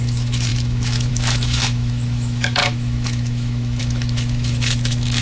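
Crinkling and rustling of thin material being handled and cut with scissors, with irregular sharp snips and clicks, loudest about two and a half seconds in. A steady low electrical hum runs underneath.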